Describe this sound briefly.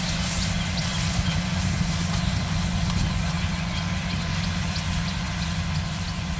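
Kubota farm tractor's diesel engine running steadily while pulling a disc implement through the soil, a constant low hum that slowly fades as the tractor moves away.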